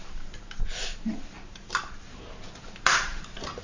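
A few short knocks and clicks of small objects being handled on a tabletop, the loudest a knock a little under a second in, with a brief rustle just after three seconds.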